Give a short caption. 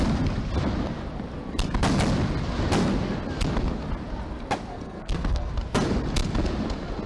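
Aerial firework shells bursting in quick succession.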